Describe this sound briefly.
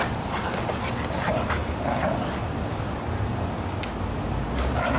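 Two dogs play-fighting, with short dog vocalizations and scuffling, and sharp clicks and knocks from the clear plastic cone collar one of them wears as they tussle.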